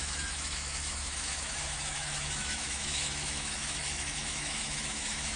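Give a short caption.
Mother cat purring while nursing: a steady low rumble that eases off briefly now and then with her breathing.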